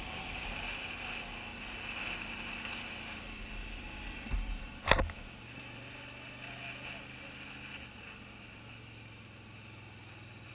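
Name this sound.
ATV engine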